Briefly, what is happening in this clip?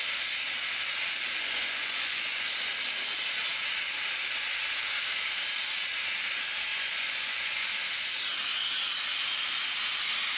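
Oxy-fuel torch flame hissing steadily as it is played on a steel bar held in a vise.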